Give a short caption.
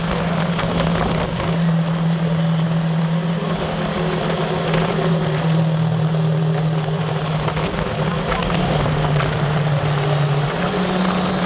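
Small motorcycle engine running at a steady cruising speed, its drone shifting slightly in pitch a few times, with wind rushing over the microphone.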